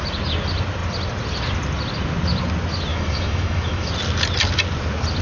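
Wind buffeting the microphone: a steady low rumble that rises and falls, with faint short high chirps scattered through it and a sharp click about four and a half seconds in.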